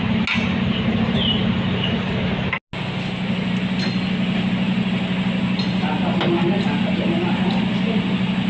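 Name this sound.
hand tools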